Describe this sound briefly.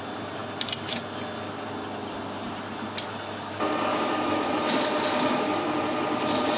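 Metal lathe running, turning aluminium bar stock, with a steady motor-and-gear whine.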